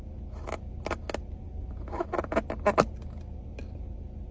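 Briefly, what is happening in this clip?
A small dog pulling a plastic drinking straw up through a fast-food cup's plastic lid with its teeth: scattered squeaks and sharp plastic clicks.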